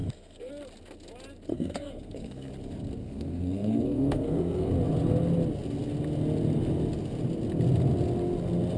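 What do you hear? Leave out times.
Car engine heard from inside the cabin, accelerating hard with its pitch climbing and dropping back again and again as it changes gear.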